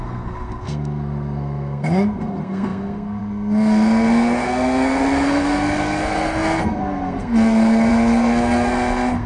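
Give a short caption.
BMW E36 323i's 2.5-litre straight-six with stock exhaust, heard from inside the cabin, pulling up through the revs in several runs. The pitch drops at each gear change.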